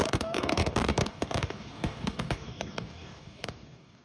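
Fireworks display: aerial shells bursting in rapid sharp cracks and bangs, densely packed for the first second and a half, then thinning to scattered single pops that fade away.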